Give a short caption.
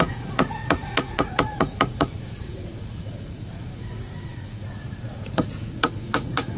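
Glass bottle knocked down hard onto a concrete floor to crush engorged ticks, each blow a sharp knock. Three single knocks come first.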